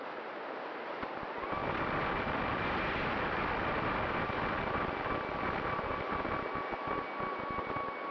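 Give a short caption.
FPV quadcopter's motors and propellers running in flight, heard through the onboard camera's microphone: a steady high whine over a wash of prop and wind noise.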